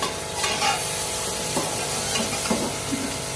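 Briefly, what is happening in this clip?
Chopped bitter gourd (karela) sizzling as it fries in a stainless steel pan, stirred with a metal slotted spoon that clinks and scrapes against the pan at irregular moments.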